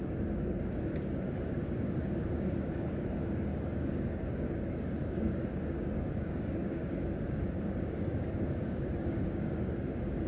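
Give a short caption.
A bus's engine idling while the bus stands still, heard from inside the cabin as a steady low hum.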